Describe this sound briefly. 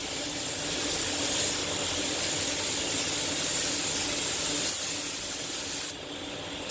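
Iwata compressed-air spray gun hissing as it sprays the car, in long passes broken by short pauses.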